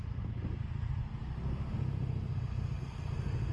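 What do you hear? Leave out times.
Motorcycle riding noise.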